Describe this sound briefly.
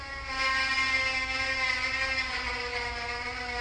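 An unexplained 'strange sound' recorded outdoors.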